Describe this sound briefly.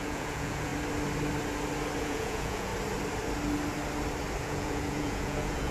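Steady hum of an MTR Q-train electric train standing at the platform with its doors open, its air-conditioning and auxiliary equipment running, with passengers talking around it.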